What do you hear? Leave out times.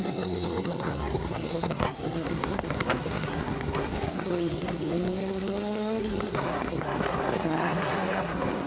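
DJI F450 quadcopter's brushless motors and propellers running with a steady hum, heard from the onboard camera, with wind buffeting the microphone.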